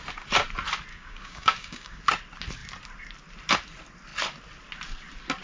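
Irregular light crunches and scuffs, about seven spread unevenly over a few seconds, such as steps or movement on dry ground.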